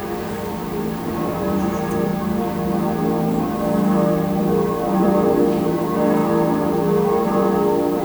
Soundscapes > Urban
Church bells ringing from a small church in a village. Sounds of people and some traffic can be heard. Birds are chirping and ravens are cawing. An idyllic lazy Sunday in the village.